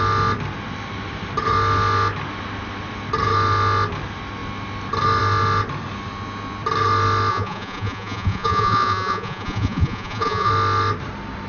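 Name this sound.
level crossing horn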